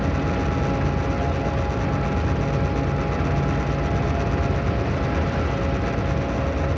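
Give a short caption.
Cab sound of the X-class diesel-electric locomotive X31 running along the track.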